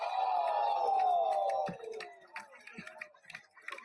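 A voice holding one long, falling vocal note for about two seconds, then a scatter of light clicks.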